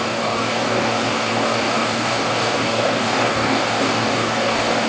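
Wood lathe running at high speed with a steady hum and whir, while a cloth rubs friction finish into the inside of the spinning wooden goblet cup.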